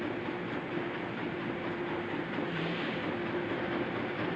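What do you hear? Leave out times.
Industrial machinery running in a works building.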